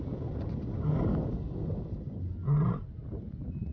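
Lioness roaring: short, deep calls repeated about every one and a half seconds, the loudest near the end.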